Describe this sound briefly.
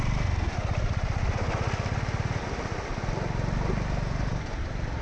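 Rushing water of a waterfall: a steady noisy roar with a heavy, fluctuating low rumble.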